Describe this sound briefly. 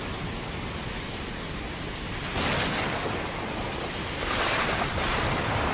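Ocean surf: a steady wash of waves, with louder swells breaking a few times.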